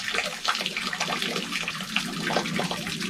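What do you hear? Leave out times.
Water trickling and splashing into a small stone spring basin, a dense patter that gradually grows louder.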